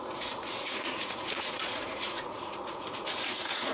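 A webbing tank strap with a metal buckle being handled and wrapped around steel double tanks: scattered small metal clinks and rustles, with a quick cluster of clinks near the end.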